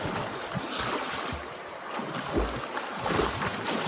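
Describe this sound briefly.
Water splashing and sloshing irregularly as people wade and swim in a shallow river pool, over the steady rush of flowing river water.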